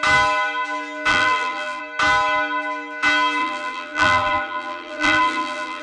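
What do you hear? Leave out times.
Swinging church bell ringing.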